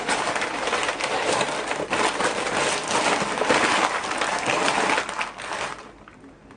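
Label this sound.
paper wrapping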